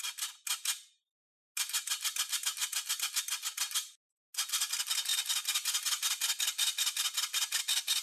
Sound effects > Objects / House appliances
powdered-sugar-sifting
Powdered sugar being sifted with a sifter. Recorded with Zoom H6 and SGH-6 Shotgun mic capsule.